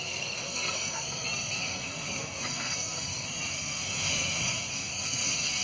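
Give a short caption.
Freight train wagons rolling past on the track: a steady low rumble and rushing noise that swells and eases slightly but never stops.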